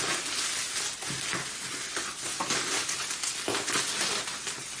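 Plastic bubble wrap crinkling and crackling as it is cut with scissors and pulled open by hand, a dense, irregular rustle with small snaps throughout.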